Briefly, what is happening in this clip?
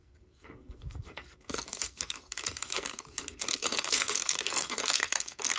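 Foil wrapper of a Metal Universe hockey card pack being torn open and crinkled in handfuls of crackling.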